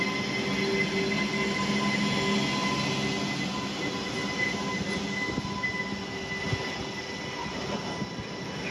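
WAG-12 three-phase electric freight locomotive rolling slowly past, with a steady electric hum and whine over wheels running on the rails. The hum fades about halfway through, leaving the rolling of the wheels, with a single knock shortly after.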